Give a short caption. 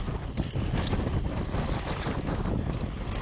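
Wind rushing and buffeting over the microphone of a camera riding along on a downhill mountain bike descent, with scattered knocks and rattles from the bike over rough trail.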